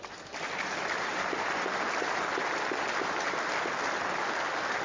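Audience applauding: many people clapping steadily, the applause swelling up about half a second in.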